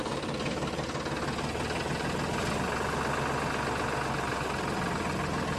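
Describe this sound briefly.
Tractor engine running steadily at an even pace.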